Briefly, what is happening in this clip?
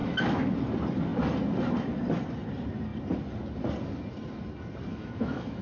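Railway train rolling along the track.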